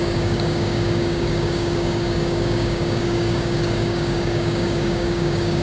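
Steady background machine hum: one constant mid-pitched tone over an even hiss, unchanging throughout.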